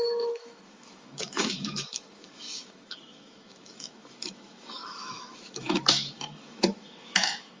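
A cardboard shipping box being worked open by hand: scattered scrapes, clicks and rustles of cardboard and packing tape, after a short squeak-like tone at the start.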